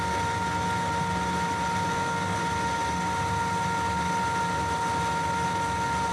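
Steady machine hum with a constant whine, as of fans running in a workshop room.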